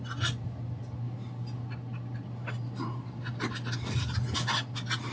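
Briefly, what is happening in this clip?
Hand screwdriver backing screws out of a milling machine's sheet-metal head cover: faint scattered clicks and scrapes.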